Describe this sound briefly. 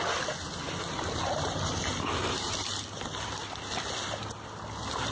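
Water splashing in short irregular bursts.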